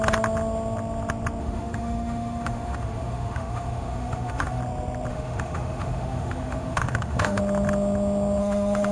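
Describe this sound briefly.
Car engine heard from inside the cabin on track.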